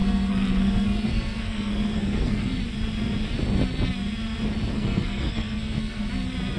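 Traxxas Aton quadcopter's motors and propellers humming steadily, heard from the camera on the drone, the pitch wavering slightly up and down as it holds its position, with wind rushing over the microphone.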